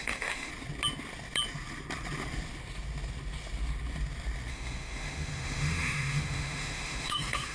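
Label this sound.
snow riding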